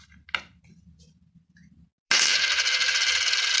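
A silver five pence coin flicked into the air with a short ringing ping about half a second in. Near the middle it lands on a hard surface and rattles loudly as it spins for about a second and a half, then stops abruptly.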